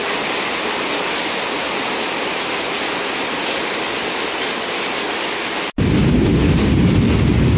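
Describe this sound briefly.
Heavy rain pouring onto trees, leaves and ground as a steady hiss.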